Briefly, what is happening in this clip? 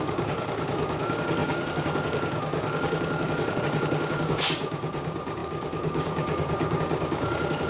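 CNY portable computerised embroidery machine stitching a design on a test run after repair: a fast, steady chatter of needle strokes over a motor whine that dips slightly in pitch now and then.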